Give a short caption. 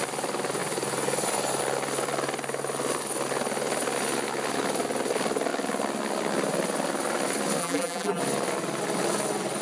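Police helicopter lifting off from the grass and climbing away: continuous loud turbine and rotor noise with a steady high whine over it.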